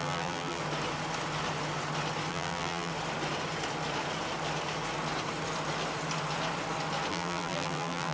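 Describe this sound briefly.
A large gear- and belt-driven industrial machine running, with a steady mechanical clatter.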